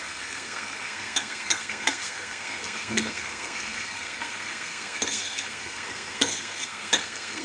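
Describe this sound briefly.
Onions frying in oil in a kadai with a steady sizzle, while a metal spatula repeatedly clinks and scrapes against a steel plate and the pan as raw chicken pieces are pushed in.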